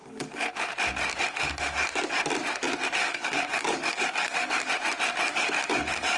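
Black+Decker toy hand mixer running with its plastic beaters in play dough: a steady, rapid rattling buzz of many small clicks a second, switched on about half a second in.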